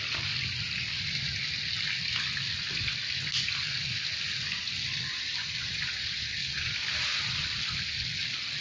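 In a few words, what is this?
background noise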